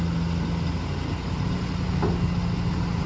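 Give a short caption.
A heavy dump truck's diesel engine runs steadily under load while the hydraulic hoist raises the loaded tipper bed to dump soil.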